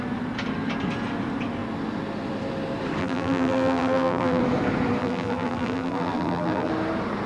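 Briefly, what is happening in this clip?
Diesel engines of a Cat 330C and a Kobelco excavator running as the machines work, a steady drone.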